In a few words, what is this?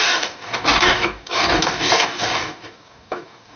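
cordless drill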